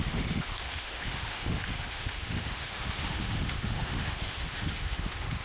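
Gusts of wind on the microphone over a steady rushing of water: tilapia splashing and churning at the pond surface as they feed.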